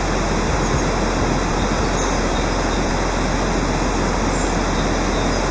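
Steady, even hiss that fills the track, with a few faint, high, short chirps of small birds about one and a half seconds in and again near the end.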